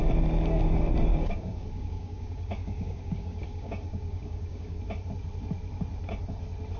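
Polaris RZR side-by-side engine running under load, then dropping abruptly about a second in to a much quieter, steady low engine sound with faint ticks about once a second.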